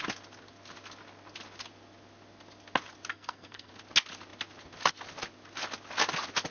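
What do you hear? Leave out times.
Packing tape on a cardboard box being cut with scissors and pulled loose, a run of sharp snips and crackles.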